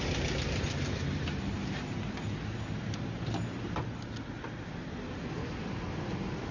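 Steady road traffic rumble. A few sharp clicks about halfway through as a key turns in a car's trunk lock and the lid unlatches, and one more click near the end.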